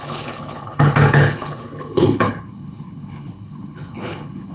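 Pot and utensil clatter: a wooden spoon stirring and knocking against a cooking pot of stew, then its lid being set on, with a few short knocks about a second in and again about two seconds in.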